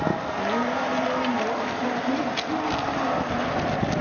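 Busy outdoor crowd ambience of many people walking along a road, with a steady low rumble. A wavering low tone runs from about a second in to near the end.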